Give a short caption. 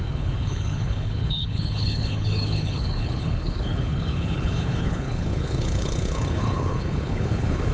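Heavy motorbike and scooter traffic, with some cars, passing close by.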